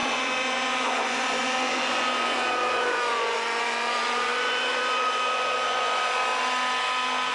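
Engines of a twin-engine radio-controlled model helicopter running steadily as it hovers, a high engine whine over the rotor noise. The pitch dips briefly about three seconds in, then holds slightly lower.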